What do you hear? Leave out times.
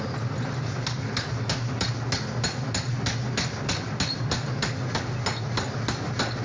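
Mechanical power hammer repeatedly striking a red-hot steel bar on its die, a rapid steady pounding over the machine's low running hum.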